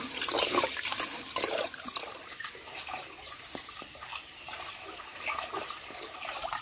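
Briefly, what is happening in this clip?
Water running and splashing, with small irregular splashes and clicks.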